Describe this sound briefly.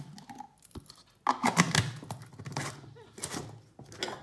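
Red plastic screw lid being pressed and twisted onto a large glass jar of packed lemons.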